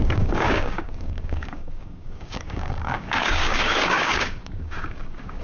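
Gift-wrapping and tissue paper being torn and crumpled by hand in bursts of rustling, with a soft thump at the start and the loudest tearing about three seconds in.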